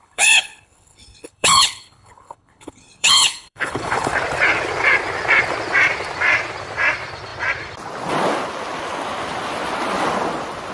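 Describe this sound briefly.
A low rumble cuts off.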